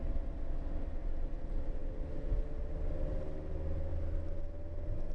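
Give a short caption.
Mazda MX-5 Miata's 2.0-litre SkyActiv four-cylinder, fitted with a Skunk2 Alpha 4-1 header and Remark cat-back exhaust, cruising at a steady throttle, heard from inside the cabin: a steady low exhaust rumble.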